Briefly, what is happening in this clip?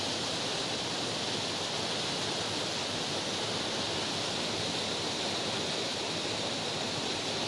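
The Rhine Falls, a 150 m wide river waterfall: masses of whitewater pouring over and churning below it, a steady, unbroken rush of water with a hiss strongest in the upper range.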